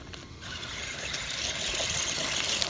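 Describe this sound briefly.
Radio-controlled rock crawler on an Axial SCX10 chassis, its electric motor and gears whining while the tyres scrabble over loose crushed stone and rocks clatter. The sound breaks off and changes abruptly several times.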